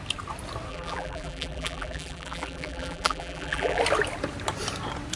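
Small sharp clicks of a cooked river snail shell being picked at with a thin stick while it is eaten, with a louder, denser patch of handling and eating noise about three and a half seconds in, over a steady stream trickle.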